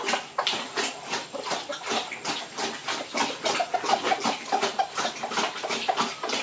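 Noisy, wet eating from a basin: many quick, irregular slurps and smacks, several a second, with a few brief squeaky sounds about three and a half seconds in.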